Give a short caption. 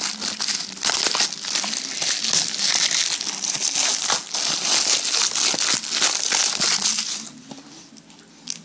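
Plastic shrink-wrap being torn and crumpled off a DVD case.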